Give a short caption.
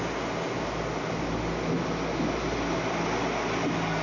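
A diesel multiple unit's engines running steadily as the train stands or moves along the platform.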